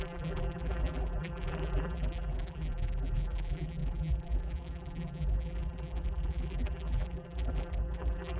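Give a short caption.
Road noise inside a car's cabin at highway speed: a deep steady rumble with the hiss of tyres on wet pavement, the hiss swelling a couple of times.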